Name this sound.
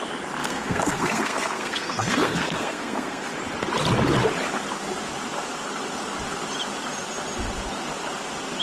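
kayak paddle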